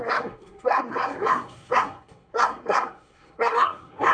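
Dogs barking loudly and repeatedly, about eight sharp barks at roughly two a second.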